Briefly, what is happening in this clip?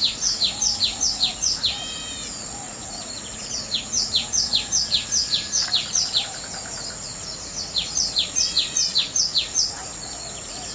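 Birdsong.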